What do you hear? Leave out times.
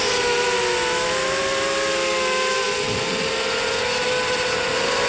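Whine of a ZMR250 racing quadcopter's four T-Motor 1806 2300kv brushless motors spinning 5x4 props, heard from on board over wind rush. The pitch rises and falls with the throttle.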